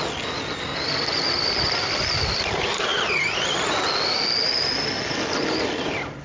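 Radio-controlled buggy's motor whining as it is driven around. The high whine rises and falls with the throttle, dips sharply in pitch as the buggy passes close about three and a half seconds in, and drops away briefly near the end.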